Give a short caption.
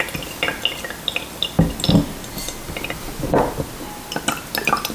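Scattered clicks, clinks and knocks of a wine glass and a small black plastic accessory being handled and set down on a wooden countertop.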